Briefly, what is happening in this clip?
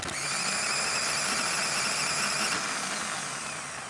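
VW T4 starter motor out of the van, powered from jump leads and spinning with no load.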